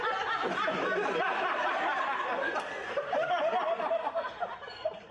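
Audience laughing, many voices at once, thinning to one or two laughs near the end.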